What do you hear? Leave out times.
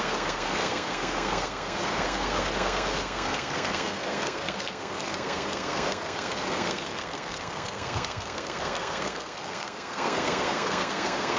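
Heavy rain pouring steadily on leafy trees, a dense even hiss of falling water.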